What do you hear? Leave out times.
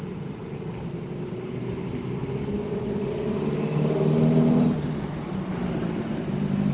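An engine running steadily.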